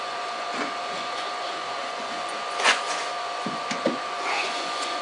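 Wooden beams being set in place by hand, giving a few light knocks of wood on wood, the clearest about three seconds in. A steady two-tone hum runs underneath.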